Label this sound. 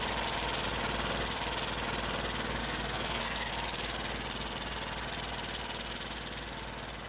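boat engine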